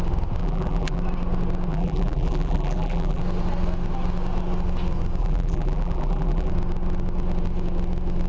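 Scania OmniCity single-deck bus's diesel engine running at a steady note as the bus drives along, heard from inside the passenger saloon together with low road rumble.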